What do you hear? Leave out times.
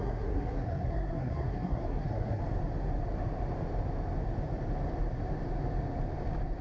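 Cab noise of a 1989 Chevrolet C/K 1500 pickup on the move: its 5.7-litre V8 and the road give a steady low rumble.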